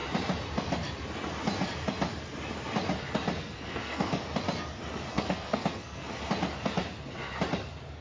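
JR E233 series 2000 electric commuter train running, its wheels clacking over rail joints in quick pairs above a steady low running hum.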